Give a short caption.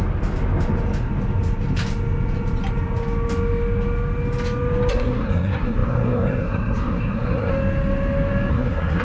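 ABe 4/12 'Saphir' electric railcar heard from the driver's cab, running with a steady deep rumble.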